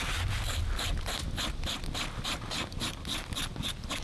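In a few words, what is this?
knife scraping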